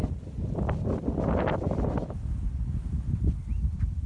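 Wind buffeting a phone's microphone: an uneven low rumble throughout, with a louder, brighter rush about one and a half seconds in.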